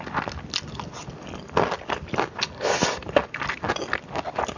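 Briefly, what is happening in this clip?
A person chewing a mouthful of spicy beef-brisket yakisoba with wide, chewy glass noodles, close-miked, with a run of small clicks and smacks from the mouth throughout.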